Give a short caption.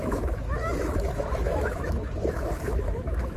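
Seaside ambience: wind rumbling on the microphone over sea water, with a jumble of distant voices.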